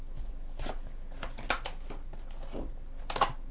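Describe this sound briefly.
A cardboard hobby box of trading cards being opened and unpacked by hand: tearing and crinkling of wrapping, with irregular rustles and taps as the boxes and packs are handled. A steady low hum sits underneath.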